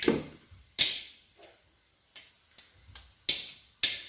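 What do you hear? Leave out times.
Hot frying oil sizzling and dripping as corn fritters are lifted from a wok in a wire-mesh strainer and held over it to drain, with clinks of the metal strainer and spatula against the wok.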